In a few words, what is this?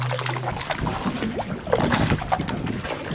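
water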